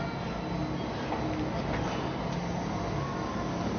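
Steady low mechanical rumble and hum of a locomotive turntable turning, carrying the C62 2 steam locomotive around.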